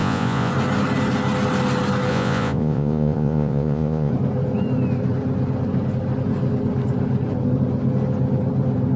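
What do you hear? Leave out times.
New Holland FR500 forage harvester running steadily as it chops corn.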